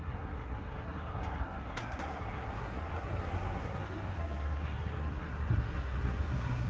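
Fire truck's engine rumble, growing louder as the truck approaches with its emergency lights on. There are a few brief sharp clicks about one and a half seconds in.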